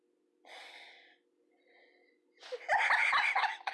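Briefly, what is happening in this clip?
A person's voice.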